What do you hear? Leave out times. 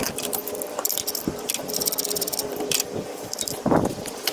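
Small plastic clicks and rattles as a flat-tip screwdriver pries the locking tabs of the ignition-coil electrical connectors and the plugs are pulled off.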